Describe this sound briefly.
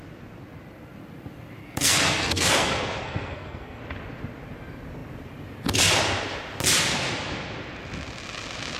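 Aerial firework shells bursting.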